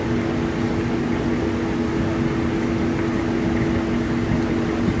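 A nearby vehicle engine running with a steady hum, over the low rumble of road traffic.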